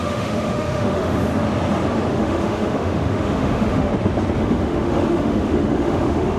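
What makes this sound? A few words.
freight train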